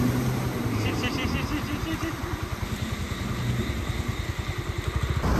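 A Yamaha Fascino scooter's small engine running at low speed while riding through floodwater, with a fast, uneven low putter. A voice calls out loudly near the end.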